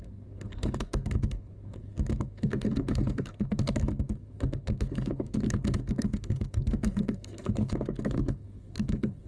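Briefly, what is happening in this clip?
Typing on a computer keyboard: runs of rapid key clicks in bursts, broken by short pauses.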